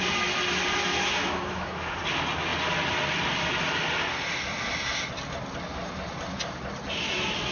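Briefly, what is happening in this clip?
Steam-powered sawmill running with a steady hum and ringing.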